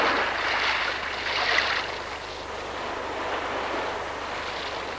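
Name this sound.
seabirds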